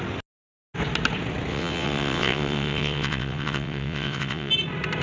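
Hand carving chisel cutting into a wooden relief panel, giving a few short, sharp clicks over a steady background rumble. The sound cuts out completely for about half a second near the start.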